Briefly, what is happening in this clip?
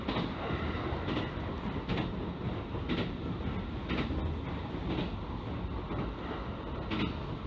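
Train running at speed, heard from inside the passenger car: a steady rumble of wheels on rail, with the clickety-clack of wheels passing over rail joints, often in pairs.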